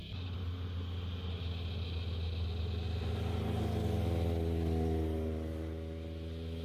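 Motorcycles riding past through a bend. The nearest bike's engine note climbs as it accelerates out of the corner, loudest about four and a half seconds in, then fading as it moves away.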